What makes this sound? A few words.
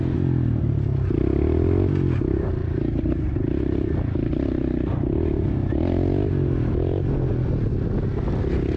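dirt bike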